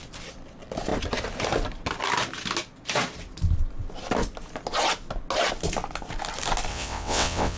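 Clear plastic wrapper being torn and crinkled off a cardboard trading-card mini-box, with the boxes handled and set down on a rubber mat. Irregular crackling and tearing strokes, a few sharper than the rest.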